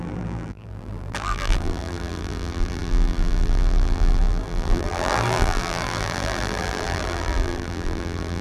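2012 Volkswagen Beetle Turbo's 2.0-litre turbocharged four-cylinder idling, heard briefly from the cabin and then at its dual exhaust tips. About halfway through it is revved once, rising quickly and falling back to idle.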